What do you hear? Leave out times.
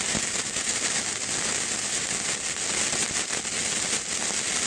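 Burning fuse hissing and sputtering steadily, with a dense scatter of fine crackles and a few sharper pops.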